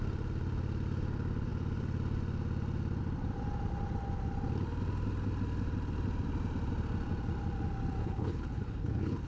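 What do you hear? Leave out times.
1988 Harley-Davidson Heritage Softail's V-twin engine running steadily under way with the sidecar rig.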